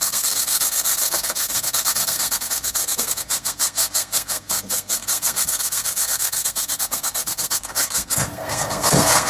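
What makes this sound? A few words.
spray paint can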